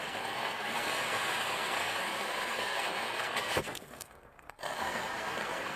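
Anar (flower-pot) firework fountains hissing steadily as they spray sparks out of watermelons. The hiss briefly drops away for about a second, three and a half seconds in, then returns.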